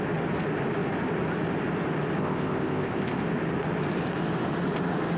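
Steady cabin noise of a Boeing 787-9 airliner at cruise: an even rush of airflow and engine noise heard from a window seat.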